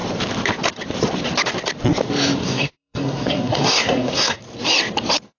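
Cordless brad nailer firing a series of sharp shots into pine shiplap boards, with the boards knocking as they are laid onto the wall panel. It cuts off suddenly near the end.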